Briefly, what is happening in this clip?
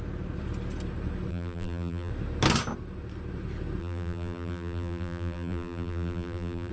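A steady low mechanical hum runs throughout. Over it come a few sharp knocks and clinks of metal carburetor parts and tools on a steel workbench as a Ford 8N carburetor is taken apart.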